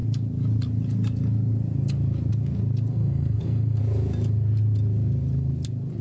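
A boat engine passing close by on the river, a loud steady low drone that swells around the middle and eases near the end. Light clicks of chopsticks against rice bowls over it.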